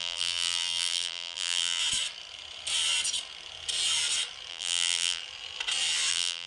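Angle grinder with a cutoff wheel running steadily and cutting through steel fence wire and staples on a wooden post. The cut comes in about seven short, louder passes, roughly one a second, each a harsh hiss as the wheel bites the metal.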